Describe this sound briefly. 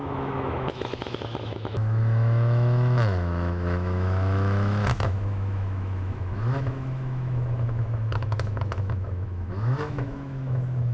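BMW F80 M3's twin-turbo straight-six through a QuickSilver active-valve exhaust with the valves open, revving hard, its pitch dropping and climbing again several times at gear changes.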